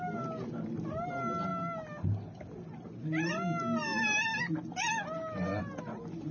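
Newborn German shepherd puppy crying in high, mewing squeals, about five cries, the longest and loudest about halfway through.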